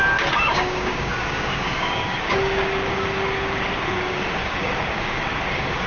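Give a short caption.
Laptop DVD drive spinning up to read an installation disc.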